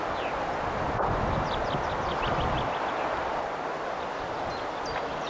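Small birds chirping in short, quick, falling notes over a steady outdoor hiss, with one sharp click about half a second in.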